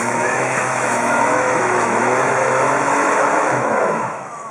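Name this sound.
SUV engine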